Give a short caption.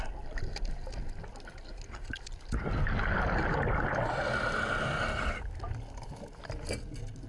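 Scuba diver breathing through a regulator underwater.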